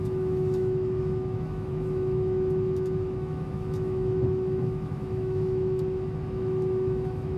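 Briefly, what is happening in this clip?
Inside the cabin of an Airbus A320 taxiing, the engines at idle run with a steady drone: one held tone over a dense low rumble.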